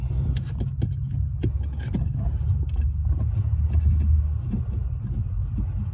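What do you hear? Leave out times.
Scattered light clicks and rattles of a plastic brake light switch being worked into place on the brake pedal bracket, over a steady low hum.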